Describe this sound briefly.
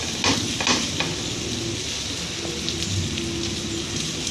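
Melted butter sizzling and crackling in a frying pan as rolled chapati wraps fry in it.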